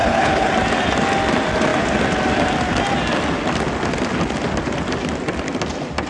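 Applause from assembly members in a large chamber, a dense patter of many hands, with voices calling out over it in the first few seconds. It dies down near the end.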